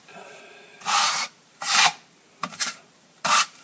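Drywall knife scraping across the wall as it spreads a first coat of joint compound over the crack tape, in about four short swipes.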